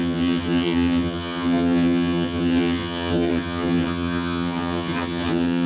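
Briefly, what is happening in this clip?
Dirt bike engine revving up and down again and again with constant throttle changes.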